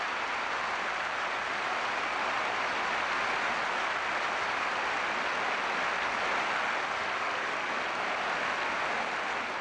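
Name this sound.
crowd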